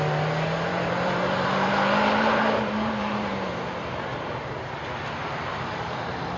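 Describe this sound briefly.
Honda S2000's four-cylinder engine under hard acceleration on a cone course.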